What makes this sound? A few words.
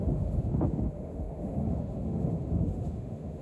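thunder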